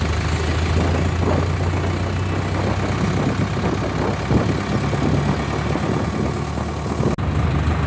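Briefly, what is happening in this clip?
Diesel tractor engine running steadily while the tractor drives along the road, heard from the driver's seat beside its vertical exhaust stack.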